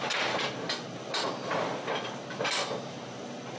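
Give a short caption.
Two short spells of arc welding on a steel frame, each a steady crackling hiss.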